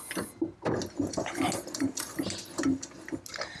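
Elevation handwheel and gearing of a 7.5cm le.IG 18 infantry gun being cranked by hand, giving an irregular run of small metallic clicks and ticks as the barrel rises.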